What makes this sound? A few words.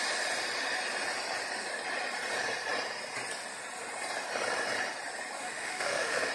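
hand mixer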